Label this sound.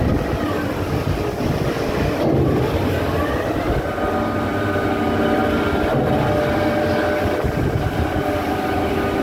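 cargo crane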